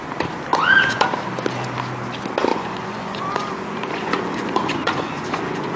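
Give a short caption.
Tennis rally on a hard court.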